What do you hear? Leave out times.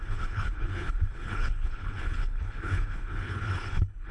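Wind buffeting a bike-mounted action camera's microphone, mixed with the steady rumble and rattle of a mountain bike riding over a dirt trail.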